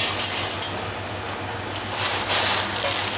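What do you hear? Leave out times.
Water at a rolling boil in a steel pot over a gas burner, bubbling steadily, with a few short crackles and splashes as dry vermicelli strands are dropped in.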